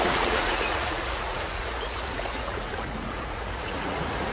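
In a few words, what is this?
fabric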